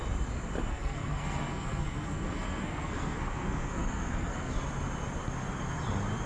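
Outdoor ambience in tropical woodland: a steady low rumble under a faint, even high insect drone.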